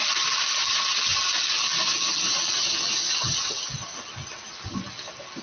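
Bacon strips sizzling in a cast iron skillet, a high hiss that dies down steadily over several seconds.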